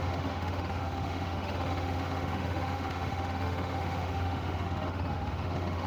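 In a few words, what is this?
boat engine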